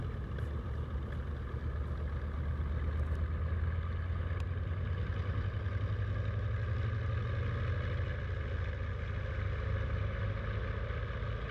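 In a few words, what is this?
aircraft engine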